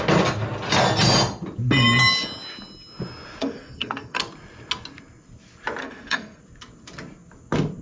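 Loud knocks, then a hammer striking steel with a clear metallic ring about one and a half seconds in, followed by scattered lighter taps and clinks: the hammer is driving out the rigid fork studs of a Harley springer front end.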